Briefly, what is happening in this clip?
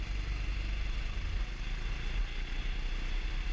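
Racing kart engine running at speed, heard from onboard, over a heavy low rumble.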